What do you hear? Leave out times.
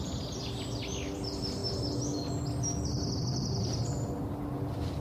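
Birds chirping and trilling.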